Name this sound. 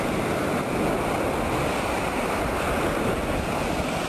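ocean surf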